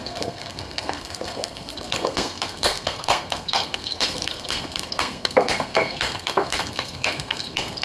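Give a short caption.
Masa gorditas frying in hot oil, the oil crackling and popping sharply and irregularly over a faint sizzle.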